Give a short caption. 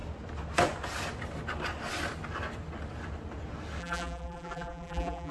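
Cosmetics packaging handled by hand: scattered taps, rustles and crinkles of a cardboard box, a paper sheet-mask sachet and a plastic tray, over a low steady hum.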